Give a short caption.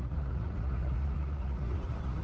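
Jeep running on a rough mountain dirt track: a steady low engine and road rumble.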